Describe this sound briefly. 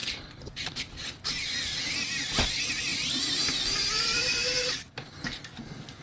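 Precision screwdriver backing out the back-case screws of a handheld multimeter: scattered small clicks.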